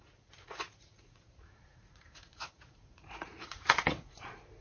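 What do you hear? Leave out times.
Utility knife cutting and prying at a hard plastic blister pack: faint scattered scrapes and crackles of the plastic.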